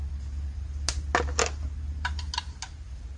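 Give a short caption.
Scattered clicks, taps and clatter of a plastic food tub and a metal mess tin being handled as stew is tipped into the tin.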